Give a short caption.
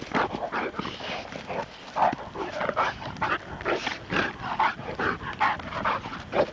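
Presa Canario and Neapolitan Mastiff puppies play-fighting, giving a near-continuous stream of short yips and barks.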